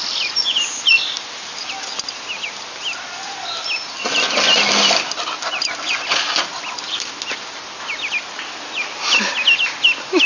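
Ducklings peeping: many short, high chirps, over and over. A brief burst of noise about four seconds in is the loudest thing.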